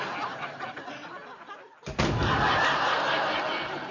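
Sitcom studio audience laughing. One wave of laughter dies away over the first two seconds, then a fresh burst starts abruptly about two seconds in and slowly fades.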